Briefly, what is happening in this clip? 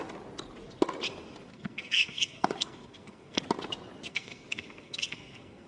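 Tennis rally on a hard court.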